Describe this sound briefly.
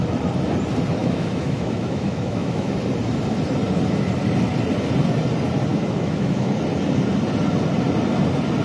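Passenger coaches rolling past on the rails.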